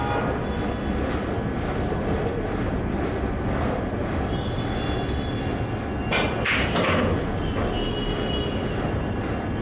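Steady room noise of a billiard hall, with a short, loud clatter of a few sudden knocks about six and a half seconds in.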